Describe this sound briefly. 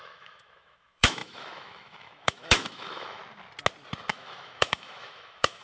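Shotguns firing repeatedly from several guns along the line, sharp reports near and far, each trailing a long rolling echo.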